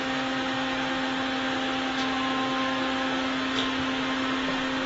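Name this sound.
hum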